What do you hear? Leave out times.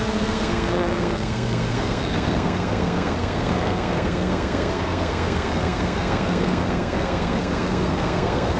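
3DR Solo quadcopter's electric motors and propellers running in flight, heard from a GoPro mounted on the drone: a steady, loud whirring hum with rushing air noise.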